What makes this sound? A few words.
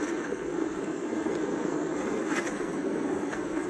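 vehicle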